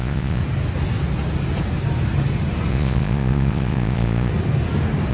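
Steady low rumble of street traffic, mostly motorbikes.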